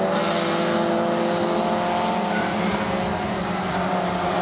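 Mazda Miata race car engines running at a steady drone over a constant hiss, which grows slightly stronger shortly after the start.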